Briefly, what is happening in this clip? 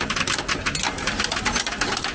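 Two metal spatulas rapidly chopping and scraping ice cream mix on the steel cold plate of a rolled ice cream stand: a dense, irregular clatter of metal tapping on metal.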